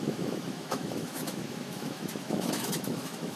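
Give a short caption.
Scattered light clicks and taps, as of tools and small parts being handled during a chainsaw repair, over a steady low rumbling background noise.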